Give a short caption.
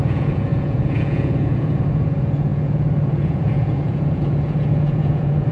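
Steady engine and road drone heard from inside the cab of a Dodge Ram 4500 bucket truck cruising at about 50 mph.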